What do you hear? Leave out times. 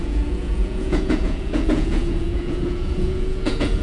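Keikyu 1500 series electric train's Toyo IGBT VVVF inverter and traction motors whining, several tones climbing steadily in pitch as the train accelerates, over a steady running rumble heard inside the car. Wheels clack over rail joints a few times.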